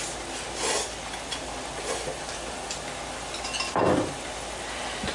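Eating sounds of instant ramen: noodles being slurped and chopsticks clicking against bowls, with one louder thump about three and a half seconds in.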